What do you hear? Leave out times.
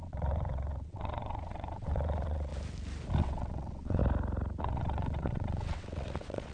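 Tabby domestic cat purring close up, a steady purr pulsing evenly with each breath in and out while it kneads.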